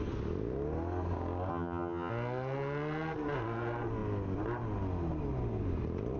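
Several motorcycle engines revving at once, their pitches rising and falling and crossing one another. One climbs steadily and then drops sharply about three seconds in.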